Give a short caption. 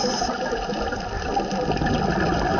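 Scuba diver's regulator underwater.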